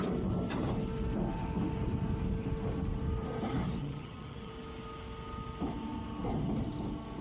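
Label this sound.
hay baler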